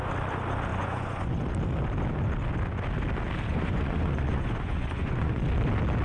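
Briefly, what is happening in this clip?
Wind buffeting the microphone of a camera riding along a road on an open vehicle, a loud steady rumble with the vehicle's engine hum underneath.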